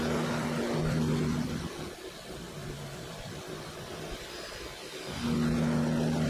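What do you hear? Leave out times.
PM-727M benchtop milling machine running while it mills a flat on a steel part.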